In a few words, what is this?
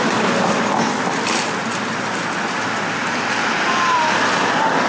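traffic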